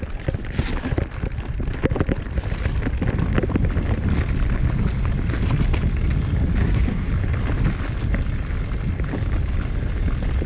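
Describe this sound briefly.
Mountain bike ridden fast along a leaf-strewn dirt trail: tyres rumbling over the ground and frequent rattles and knocks from the bike, under a steady low rumble of wind on the microphone.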